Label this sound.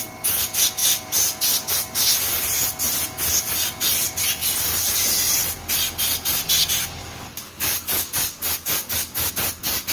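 air blow gun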